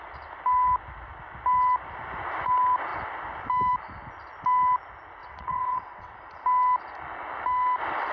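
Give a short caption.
Shortwave static with the CHU Canada time signal on 7850 kHz, played through an Eton Elite Executive portable radio's speaker.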